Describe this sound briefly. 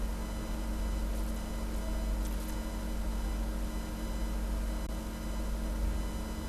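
Steady low electrical hum of a quiet room.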